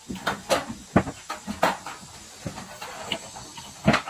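Goats feeding at a metal trough, pulling at chopped corn stalks: irregular rustling, clicks and knocks over a faint steady hiss, with sharper knocks about a second in and near the end.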